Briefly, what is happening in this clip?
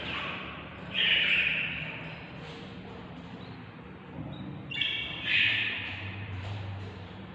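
Budgerigar chicks giving harsh food-begging calls in repeated bursts.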